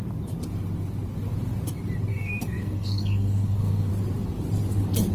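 Steady low motor hum, like traffic or an engine running, growing slightly louder, with a few faint ticks.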